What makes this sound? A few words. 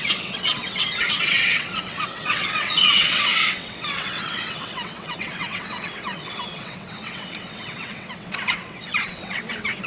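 gulls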